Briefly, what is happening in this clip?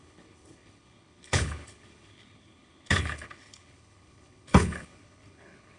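Axe chopping at the base of an oleander.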